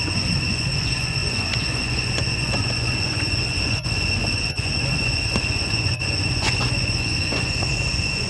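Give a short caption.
Insects droning steadily, a continuous high-pitched whine on two fixed pitches.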